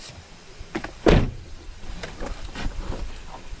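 A single loud thump against the truck door about a second in, among light clicks and rustling as the camouflage netting over the door window is handled.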